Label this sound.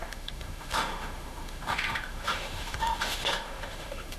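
budgie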